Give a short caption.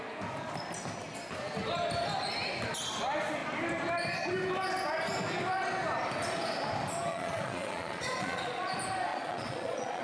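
A basketball bouncing on a hardwood gym floor amid indistinct crowd and player voices, all echoing in a large hall.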